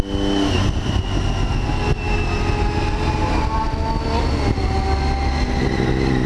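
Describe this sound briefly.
Triumph Daytona 675's inline-three engine heard from on board, running at low revs at walking-to-slow riding pace.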